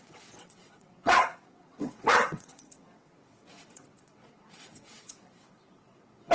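A Pitbull-Corgi mix dog barking loudly three times: two barks about a second apart, then a third near the end.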